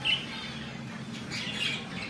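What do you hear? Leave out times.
Caged budgerigars chirping and chattering in many short, quick calls, over a steady low hum.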